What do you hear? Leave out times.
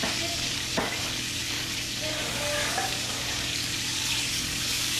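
Sausage sizzling steadily as it fries in a stainless skillet on an electric stove.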